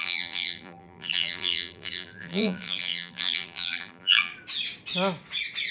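Parrots squawking harshly in quick repeated bursts, several short screeches at a time, over and over.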